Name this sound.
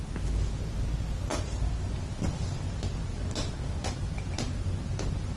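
clicks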